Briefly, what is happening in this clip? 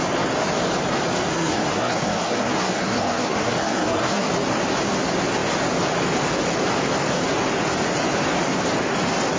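IBIS Smart-binder line running in line with a Buhrs BB700, a steady, dense mechanical noise with no pauses.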